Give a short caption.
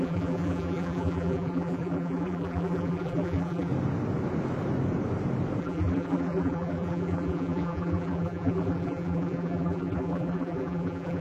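Heavy rain pouring down in a steady downpour.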